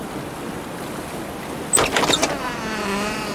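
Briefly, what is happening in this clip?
Wooden door opening: a sharp click of the latch, a few soft knocks.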